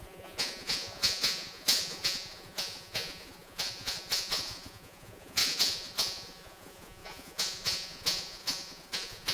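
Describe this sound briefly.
Chalk writing on a blackboard: quick runs of sharp taps and short scratches as figures are written out, with brief pauses between runs.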